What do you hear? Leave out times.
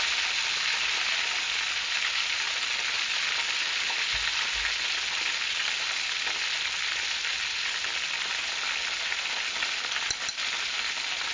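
Chicken pieces frying in hot oil in a wok: a steady sizzle that slowly gets quieter.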